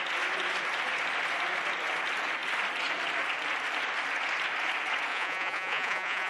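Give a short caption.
Applause from a group of parliamentary deputies, many hands clapping together.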